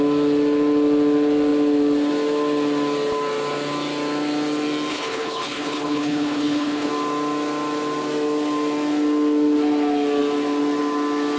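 Pressure washer running steadily while a rotary surface cleaner sprays water onto wooden deck boards: a loud, steady machine hum under a broad hiss of spray.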